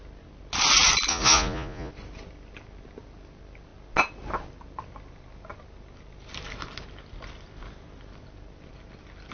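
A short, loud rattle from the glass bowl of dry cereal, then a single sharp glass clink with a brief ring about four seconds in. After that comes a softer patch of milk being poured from a small glass jug onto chocolate star- and moon-shaped cereal.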